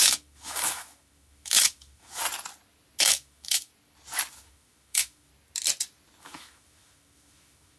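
Small metal charms clinking as they are dropped and moved by hand on a mirrored tray. About a dozen short, sharp clinks come at irregular intervals, the first a brief rattle, and they stop near the end.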